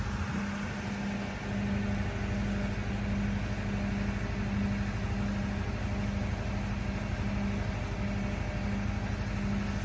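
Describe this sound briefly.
Steady low hum of an engine running.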